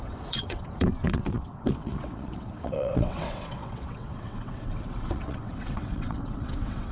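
Hands, a fishing rod and a small largemouth bass knocking against a plastic fishing kayak: several sharp knocks and taps between about a half and three and a half seconds in, over a steady low rush of wind and water.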